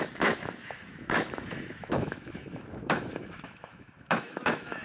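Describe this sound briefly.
Several CZ BREN 2 assault rifles firing on a range, a string of sharp single shots at uneven spacing from more than one shooter. Some shots come close together or overlap, and each has a short echo.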